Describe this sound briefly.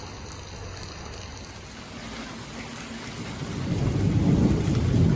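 Steady rain falling.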